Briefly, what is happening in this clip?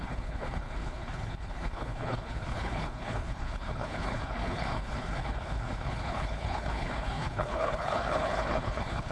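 Steady loud rush and rumble of air and airframe inside a glider's cockpit during takeoff and flight.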